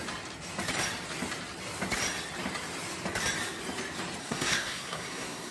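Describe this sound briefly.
Metal lathe running and cutting steel with coolant spraying: steady machine noise with frequent sharp clinks.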